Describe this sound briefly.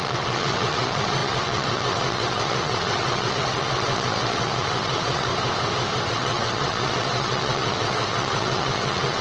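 A stationary diesel passenger train's engines running at idle: a steady, unchanging sound with no pull-away.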